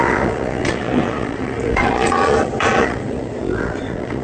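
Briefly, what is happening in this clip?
Metal slotted spoon knocking and scraping against a metal kadai and wire strainer while fried chana dal vadas are lifted out of hot oil: about seven sharp clinks.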